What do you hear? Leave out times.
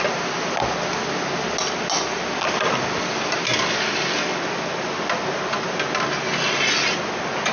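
A metal ladle clinking and knocking against a large aluminium soup pot and a ceramic bowl as soup is ladled out, with about a dozen scattered sharp clinks over a steady background hum.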